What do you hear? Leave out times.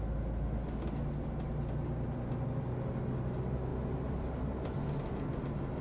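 Scania OmniDekka double-decker bus under way, heard from inside on the upper deck: its diesel engine and ZF automatic gearbox run hard, with a low engine note that shifts a few times. Occasional brief clicks and rattles come from the bodywork.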